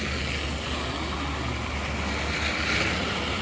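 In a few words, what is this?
wind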